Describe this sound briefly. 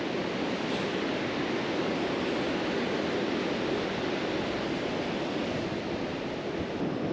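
Ocean surf breaking on a sandy beach: a steady, unbroken wash of wave noise.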